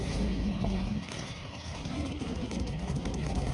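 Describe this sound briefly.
1950s racing car engines idling and pulling away slowly one after another, swelling and fading as each car passes.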